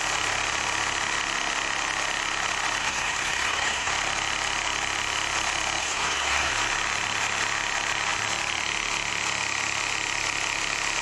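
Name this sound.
motor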